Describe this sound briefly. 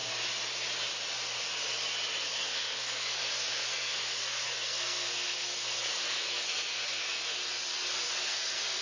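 Swimming-pool filter pump running: a loud, steady motor hum with a rushing-water noise.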